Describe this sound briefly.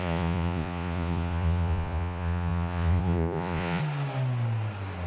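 MINI R53 Cooper S's supercharged 1.6-litre four-cylinder, heard through a SACLAM rear silencer and centre pipe (quiet-spec) exhaust, idling and being revved.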